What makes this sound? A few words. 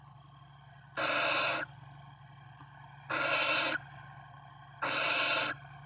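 barn owl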